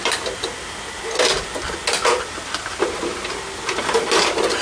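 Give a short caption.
Irregular light clicks and taps from a hand handling a VCR and the cables around it, a few sharper knocks among them.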